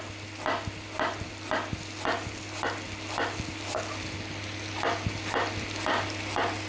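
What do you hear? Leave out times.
Knife dicing a peeled apple on a plastic cutting board.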